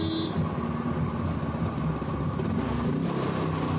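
Yamaha Fascino scooter's single-cylinder engine idling just after starting, following a carburettor clean meant to cure its misfiring. It runs a little louder from about three seconds in.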